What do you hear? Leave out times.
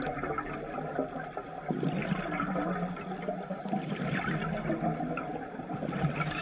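Scuba diver breathing on a regulator underwater.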